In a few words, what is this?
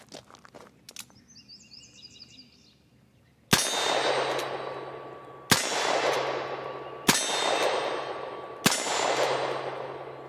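revolver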